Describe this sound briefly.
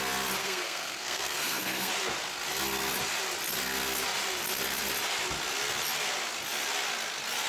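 Corded electric hammer drill in chisel mode, hammering old plaster off a brick wall.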